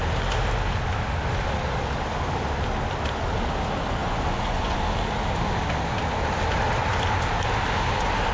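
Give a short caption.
Steady road and traffic noise with a low rumble, heard from an e-scooter riding along city streets as vehicles pass.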